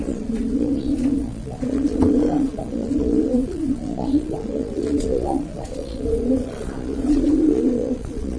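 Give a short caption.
Pigeons cooing, several low warbling coos overlapping without a break, with a few light taps.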